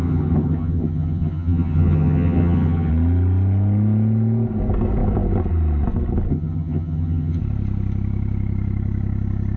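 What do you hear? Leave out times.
BMW 340i's turbocharged straight-six engine through an M Performance Power and Sound Kit exhaust, heard close to the tailpipe. The engine revs rise and fall repeatedly.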